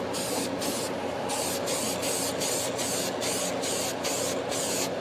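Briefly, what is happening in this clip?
Steady spraying hiss over a low, even motor hum.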